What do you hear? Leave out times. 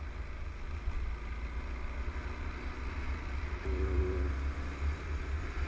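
Kawasaki KLR650 single-cylinder four-stroke engine running as the bike rides along a dirt trail, mixed with heavy wind rumble on the microphone. The level swells and eases with the riding.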